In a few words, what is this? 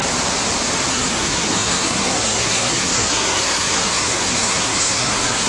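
waterfall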